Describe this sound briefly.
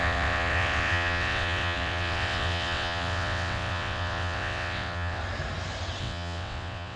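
A train moving away after passing, its low rumble and steady hum with a held whine fading out gradually.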